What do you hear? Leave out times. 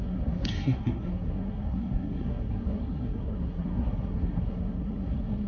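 A truck's engine idling, heard from inside the parked cab as a steady low hum with a constant tone.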